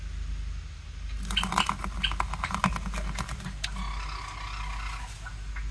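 Hands handling the painting and its woven strips: a quick run of clicks and crackles lasting about two seconds, then a short rubbing sound, over a low steady hum.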